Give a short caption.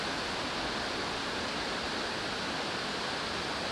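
A stream running steadily.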